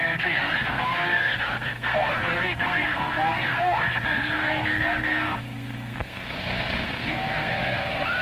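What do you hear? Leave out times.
CB radio receiver on the 11-metre band playing distant single-sideband stations.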